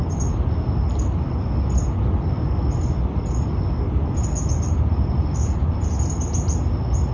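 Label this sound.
northern cardinal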